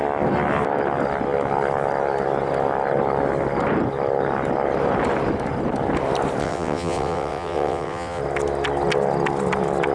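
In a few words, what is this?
airplane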